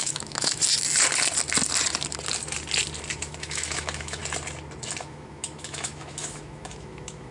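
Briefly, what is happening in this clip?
Foil wrapper of a Pokémon TCG Burning Shadows booster pack crinkling as it is handled and opened.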